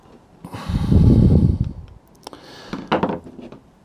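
A man breathing out heavily once, about a second long, then a fainter short sound about three seconds in.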